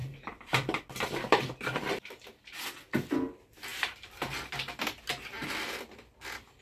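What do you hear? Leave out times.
Irregular clicks, knocks and scraping from a traditional milk gourd being worked and handled; the gourd's inside has just been prepared.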